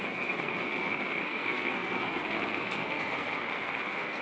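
Heavy rain pouring down in a storm, a steady dense hiss, heard from the open doorway of an RV travel trailer.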